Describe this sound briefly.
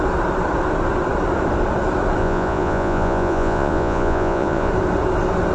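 MTR M-train heard from inside the car, running through a tunnel: a steady rumble of wheels on rail and running gear, with no change in pace.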